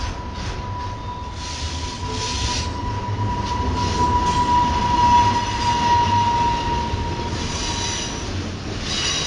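Double-stack intermodal freight train rolling past at close range: a steady low rumble of the wheels and cars, with a thin, steady high-pitched wheel squeal that grows louder about halfway through and fades out near the end.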